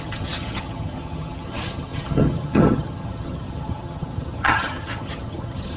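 Metal kitchen tongs handling crispy baked bacon, lifting strips off a parchment-lined baking sheet and setting them on a plate. There are a few light clicks, two dull knocks near the middle and a sharp click about four and a half seconds in.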